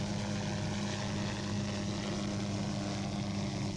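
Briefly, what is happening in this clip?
Hughes 500C helicopter in flight, its turbine and rotor running steadily.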